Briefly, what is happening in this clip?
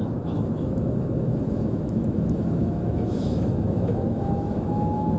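A moving vehicle heard from inside: a steady low rumble of motor and road noise.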